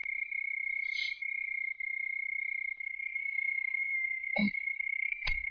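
A steady high-pitched insect trill, held on one unbroken pitch, as in a night-time background of crickets. A short sharp click sounds near the end.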